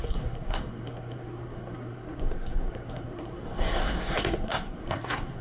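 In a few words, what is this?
paper trimmer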